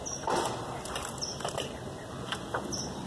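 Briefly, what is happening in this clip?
Scattered knocks and clicks as a wooden fence board and tools are handled.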